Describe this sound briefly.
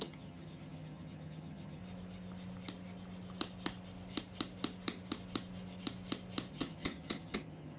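Milk being frothed in a French press, the plunger pumped up and down with a sharp click on each stroke.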